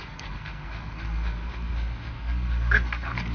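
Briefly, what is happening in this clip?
Pit bull panting and breathing hard while hanging by its jaws.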